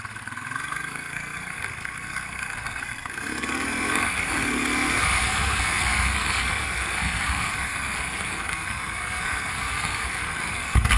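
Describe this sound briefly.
Honda Transalp V-twin engine running under way on a dirt track, mixed with wind and the rumble of riding, heard through a GoPro action camera.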